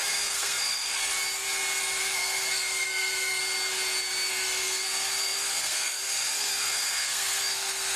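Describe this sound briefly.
A small electric power tool motor, drill-like, running in several stretches cut abruptly one into the next.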